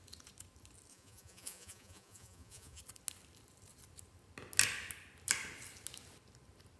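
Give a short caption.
Clear slime being squeezed and folded by hand, with faint sticky clicks and crackles.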